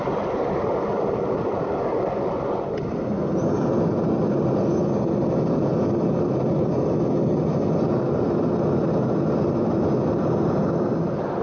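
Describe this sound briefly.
Propane furnace burner running at full fire, a loud, steady rushing noise with no clear pitch, as the copper wire charge in the crucible heats toward melting.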